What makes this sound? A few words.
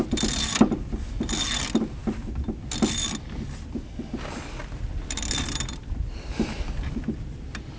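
ratchet wrench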